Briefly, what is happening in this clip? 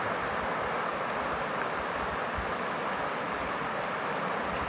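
A shallow, rocky creek flowing and rippling over stones.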